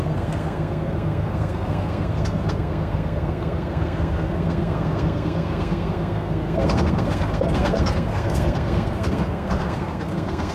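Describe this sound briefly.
A lorry's engine running steadily on the move, heard from inside the cab as a low hum with road noise, with a few brief knocks and clicks.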